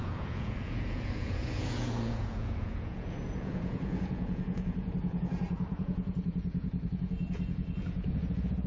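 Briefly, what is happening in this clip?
City road traffic heard from a moving bicycle, with wind noise on the microphone.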